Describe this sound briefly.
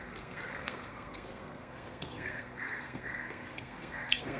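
Eating by hand from a stainless steel plate: wet squishing as fingers mix curry and rice, chewing and mouth smacks, and scattered sharp clicks of fingers against the plate, over a steady low hum.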